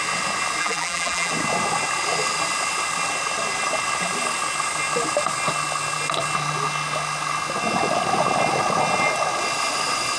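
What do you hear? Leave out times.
Underwater recording from a scuba diver's camera: a steady hiss and hum, with a scuba regulator's breathing coming through a few times as hissing inhalations and bubbling exhalations, and a few sharp clicks.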